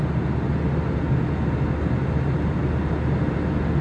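Jet airliner cabin noise heard from a passenger seat: a steady low rumble with hiss above from the engines and the air rushing past.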